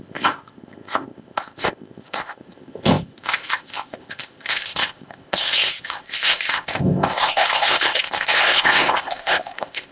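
A few light clicks of trading cards being handled, then the crinkling and tearing of a hockey card pack's foil wrapper as it is torn open. The crinkling grows loudest over the later seconds.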